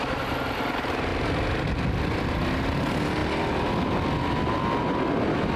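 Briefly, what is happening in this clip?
Kasinski Comet GTR 650 V-twin motorcycle on its stock exhaust accelerating through the gears.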